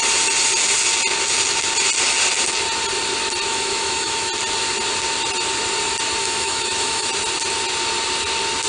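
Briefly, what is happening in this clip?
TIG welding arc burning steadily on mild steel, a low hiss with a steady whine from the welding machine.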